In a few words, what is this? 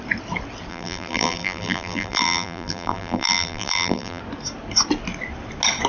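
fork and bowl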